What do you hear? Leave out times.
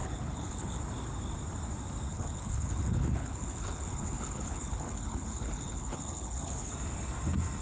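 A steady, high-pitched chorus of insects trilling in the trees.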